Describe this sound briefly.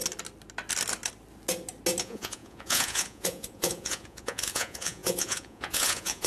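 Torque wrench and socket working on steel wheel lug nuts, which are being torqued to 80 foot-pounds: many sharp metallic clicks and clinks in quick, irregular succession, some with a short ring.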